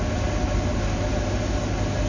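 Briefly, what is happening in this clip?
Steady low mechanical hum with a few unchanging tones above it, like a running engine or machine, holding level throughout.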